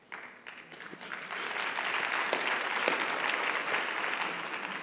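Audience applauding: scattered claps start a moment in, build into a full round of clapping by about two seconds, and fade out near the end.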